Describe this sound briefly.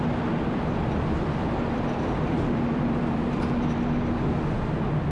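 Loaded shopping cart rolling over a concrete warehouse floor: a steady rumble with a low hum under it.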